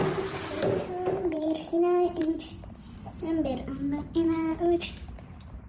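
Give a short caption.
A child's voice making wordless, squeaky pitched sounds in two stretches, while plastic LEGO train track pieces are handled.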